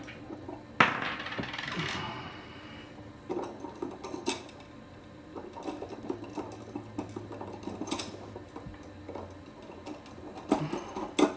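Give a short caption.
Small metal hardware clinking as washers, lock washers and nuts are fitted by hand onto the threaded ends of an antenna mount's U-bolt.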